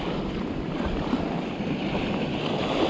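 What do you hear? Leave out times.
Small waves washing onto a sandy beach in slow swells, with wind buffeting the microphone.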